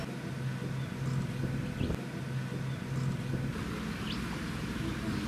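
Tour boat's engine running steadily with a low hum, and a few short, high chirps over it.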